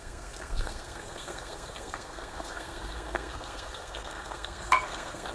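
Hot oil sizzling steadily in a disco (plow-disc fryer) as cut potatoes deep-fry, with a few light knocks about half a second in and near the end.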